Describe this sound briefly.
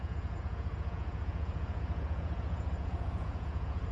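Union Pacific diesel-electric locomotives running past, a steady low engine rumble.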